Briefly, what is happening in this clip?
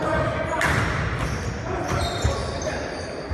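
Basketball dribbling on a hardwood gym floor, with repeated bounces and voices calling out, all echoing in a large gymnasium.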